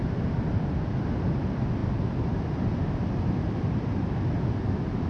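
Steady rushing of fast-flowing water where a strong current runs past the rocks at the shore.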